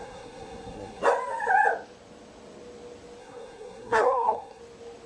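A dog barking in the background, twice, each bark a drawn-out call of about half a second.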